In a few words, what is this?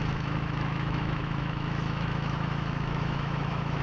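tricycle engine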